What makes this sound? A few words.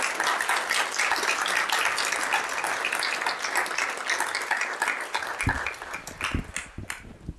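applause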